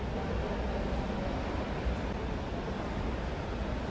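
Steady low rumble and hiss of a small wheeled basket carrying the camera as it rolls and turns across a hard exhibition-hall floor, with the hall's background noise under it.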